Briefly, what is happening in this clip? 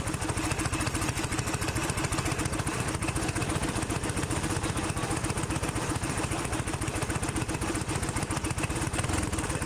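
Racing kart engine idling steadily, with a fast, even firing beat and no revving.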